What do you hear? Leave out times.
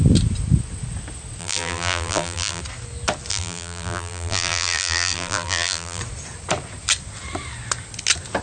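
Kitchen knife cutting chunks off raw peeled sweet potatoes and potatoes held in the hand, with pieces dropping into a woven bamboo basket: scattered crisp cutting clicks.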